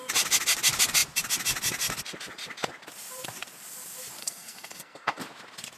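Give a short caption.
Rustling and scraping as an inflatable air-beam tent is pitched on gravel.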